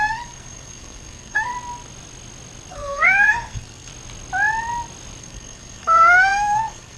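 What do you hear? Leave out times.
A cat meowing over and over.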